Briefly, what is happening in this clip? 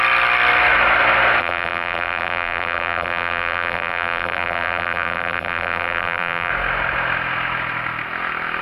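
SYM XS125-K motorcycle's 125 cc single-cylinder four-stroke engine, heard from the rider's seat while riding.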